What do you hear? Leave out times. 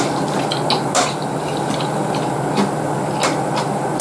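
Eating sounds from a bowl of ramen: small clicks of chopsticks and a spoon and mouth sounds over a steady background hum.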